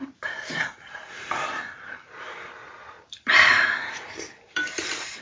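Eating sounds over spicy tteokbokki: hard breathing and slurping, with chopsticks clinking on bowls. The loudest is one noisy slurp-like intake about three seconds in, as a mouthful of rice cake goes in.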